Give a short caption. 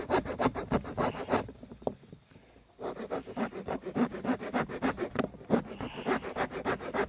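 A bare hacksaw blade, held in the hand, sawing into a small block of wood in quick short strokes, with brief pauses between runs.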